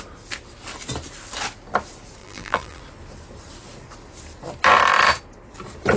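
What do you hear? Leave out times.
Handling of a steel A/C compressor pulley in a bench vise.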